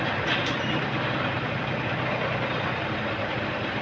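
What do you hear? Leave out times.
Truck engine running steadily while the truck-mounted crane hoists a heavy load, with several short, sharp knocks or clanks scattered through.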